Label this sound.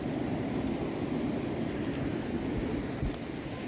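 ambient noise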